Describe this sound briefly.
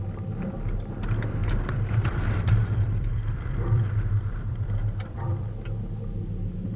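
Steady low rumble of outdoor background noise, with a few faint knocks.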